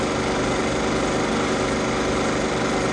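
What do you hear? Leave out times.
Film projector running steadily, a continuous mechanical whir.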